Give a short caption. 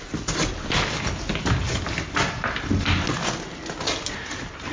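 Footsteps crunching and scraping on gravel and loose rock, an irregular run of sharp steps.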